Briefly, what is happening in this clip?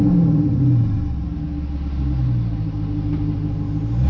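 Dodge Charger R/T's 5.7 Hemi V8 running cold after a cold start, through an exhaust with the mid muffler (resonator) deleted. Its pitch wavers up and down.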